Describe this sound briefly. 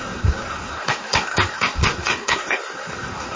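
Wooden mallet tapping a carving chisel into hardwood.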